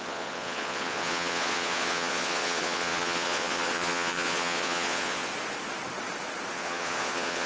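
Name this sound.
ocean waves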